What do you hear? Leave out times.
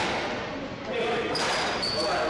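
Badminton play in a large, echoing sports hall: sharp knocks of rackets and feet on the wooden court a few times, with a few short high shoe squeaks, over players' and onlookers' voices.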